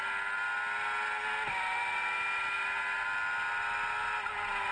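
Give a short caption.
Onboard sound of a Global GT Light race car's engine at racing speed.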